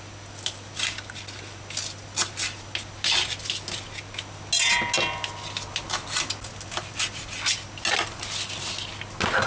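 Kitchen knife slicing a green bell pepper on a plastic cutting board: irregular soft taps and clicks of the blade meeting the board, with a louder clatter about five seconds in.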